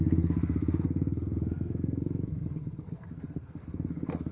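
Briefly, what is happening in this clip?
Honda CBR150R's single-cylinder four-stroke engine running at low speed on a rough dirt track.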